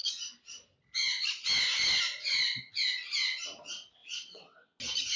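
Hagoromo budgerigars in an open nest box giving a run of short, harsh, high-pitched squawks, a dozen or so with brief gaps.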